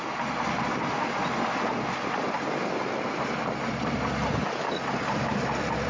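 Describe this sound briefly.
Shantui DH17C2 bulldozer's diesel engine running steadily while the machine works.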